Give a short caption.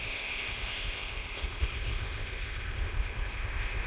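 Electric drift trike being ridden on asphalt: a steady crackling rattle of its rear-wheel sleeves rolling on the road, with heavy wind buffeting on the microphone.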